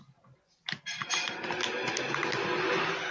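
Scattered clicks of computer keyboard typing picked up through a video-call microphone, with a steady background hiss coming in about a second in.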